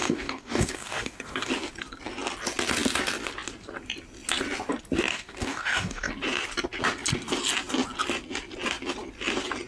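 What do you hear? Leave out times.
Two people biting into and chewing crisp unripe green plums close to the microphone: irregular sharp crunches of the firm fruit being bitten, with chewing between them.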